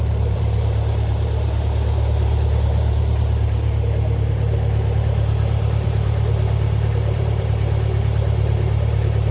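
Narrowboat's inboard engine running steadily while the boat cruises, a low even drone heard from the stern.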